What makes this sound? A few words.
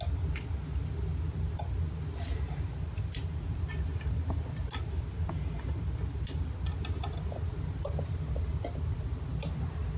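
relay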